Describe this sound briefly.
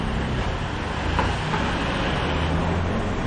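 Street traffic: cars and vans running along the road beside the sidewalk.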